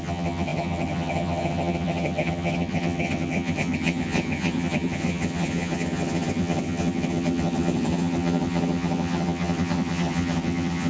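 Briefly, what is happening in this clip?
Modified 1955 Chevrolet two-door's engine idling steadily, a loud rough rumble with no revs.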